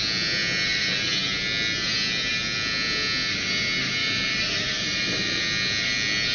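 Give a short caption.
A steady electric buzz, like a small motor, runs unchanged throughout.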